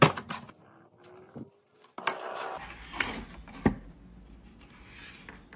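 Cardboard pizza box being handled: a few sharp knocks and some rubbing and scraping of cardboard against a hard surface, the loudest knock just after the start.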